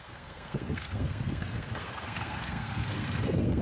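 A small motorcycle's engine running as it rides past close by, growing louder toward the end.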